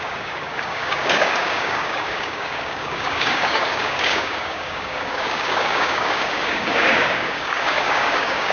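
Sea water washing against the rocks at the foot of a seawall, a steady wash that swells and eases, with a sharp click near the end.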